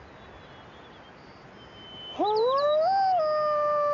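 A man imitating a wolf howl through cupped hands. A little past halfway, one long howl starts, sweeps up in pitch, peaks briefly, then holds and dips slightly near the end.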